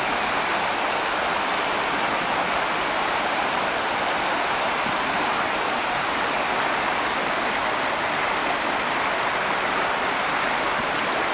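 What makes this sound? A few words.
river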